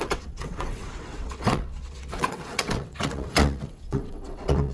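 Metal hand tools clinking and knocking in a steel toolbox drawer as they are moved about, then the drawer sliding shut in the last second or two, with a few sharp knocks.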